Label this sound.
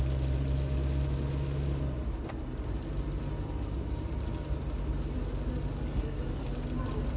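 car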